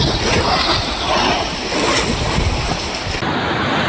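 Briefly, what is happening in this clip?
Steady rush of floodwater pouring through a dam's open spillway gates.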